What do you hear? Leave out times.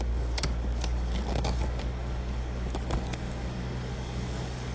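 Motorboat engine running steadily under way, a low drone.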